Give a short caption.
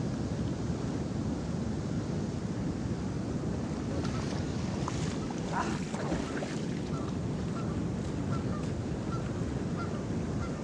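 Steady rush of river water pouring over a low weir, with some wind on the microphone.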